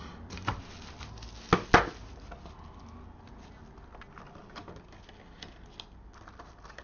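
A clear plastic component organizer box is unclipped and opened, with two sharp plastic snaps about one and a half seconds in. Small clicks and the rustle of plastic and paper follow as the lid is lifted and the contents are handled.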